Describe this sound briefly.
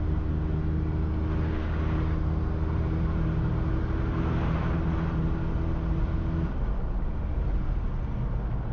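1995 Mitsubishi Pajero short-wheelbase with the 2.8-litre turbo-diesel and automatic gearbox, heard inside the cabin while driving: steady engine and road rumble.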